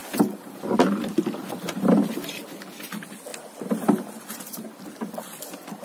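A floating nylon gill net being paid out over the side of a small boat: splashes and rustles of the net and its floats going into the water. There is a burst about every second at first, and another about four seconds in.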